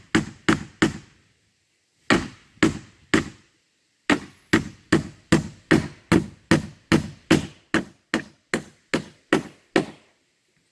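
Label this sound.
hammer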